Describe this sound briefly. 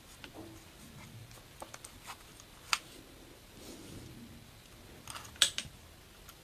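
Scattered light clicks and taps of a plastic switch-and-socket board and its wires being handled.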